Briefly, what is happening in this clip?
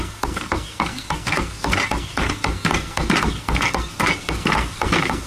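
Cleaver chopping dried red chilies on a thick wooden chopping block: a fast, even rhythm of knocks that keeps on throughout.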